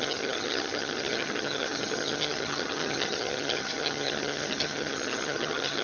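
A flock of small finches, Double-barred Finches and mannikins, giving soft, short, high chirps scattered throughout, over a steady background hiss.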